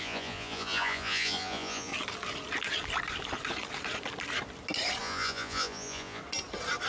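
A metal spatula stirring and scraping fish curry in a black kadai, with irregular scrapes and sharp clicks of metal on the pan.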